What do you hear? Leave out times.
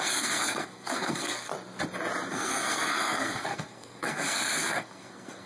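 Handling noise as a metal car amplifier and the camera are moved about by hand.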